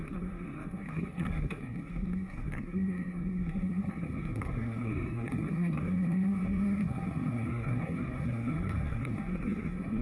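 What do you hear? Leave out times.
Vehicle engine running while driving along a street, its pitch rising and falling as it speeds up and slows.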